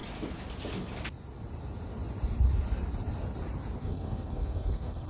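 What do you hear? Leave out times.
Insects singing.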